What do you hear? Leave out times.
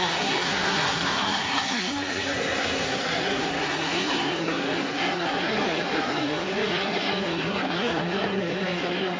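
Speedway motorcycles' 500 cc single-cylinder engines racing on a dirt track, loud and continuous, their pitch rising and falling as the riders accelerate down the straights and back off into the bends.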